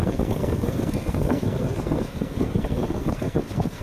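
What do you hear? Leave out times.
Wind buffeting the microphone of a camera carried on a moving bicycle: a continuous choppy low rumble.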